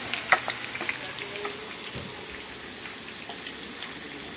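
Indian mackerel frying in hot oil in a pan: a steady sizzle with scattered sharp pops, most in the first couple of seconds, then a quieter sizzle.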